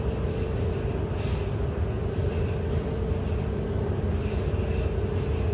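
Tugboat's diesel engines running under load, a steady low drone with a constant hum, heard from inside the wheelhouse.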